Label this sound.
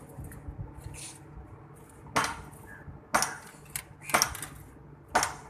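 hammer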